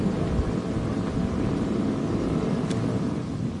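Steady low rumble of a jet airliner passing overhead, with a brief faint click about three seconds in.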